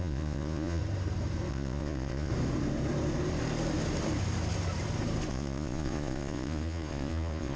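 ATV engine running as the machine is ridden over a rough, muddy trail, its note rising and falling a little with the throttle.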